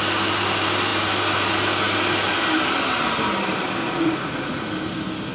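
Dust extractor vacuum running steadily, then switched off about two seconds in and winding down, its pitch sliding lower as the rushing air fades away.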